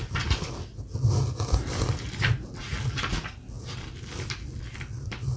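Pages of a paper instruction booklet being turned and handled: soft, irregular paper rustles and light crinkles.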